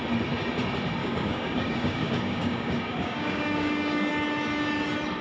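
Passenger coaches of an express train rushing past at speed, a steady loud rumble with wheel clatter. About three and a half seconds in, a locomotive horn sounds one steady note for about two seconds.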